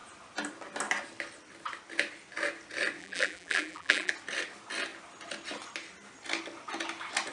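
Scissors cutting through doubled-over denim in short strokes, a faint steady run of snips about two or three a second.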